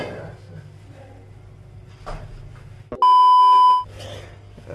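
A censor bleep: one steady, pure high beep lasting under a second, a little past the middle, with the room sound cut out beneath it. Faint knocks of handling are heard before it.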